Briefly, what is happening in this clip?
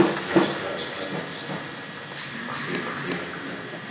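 A voice speaking slowly with long pauses, not in English.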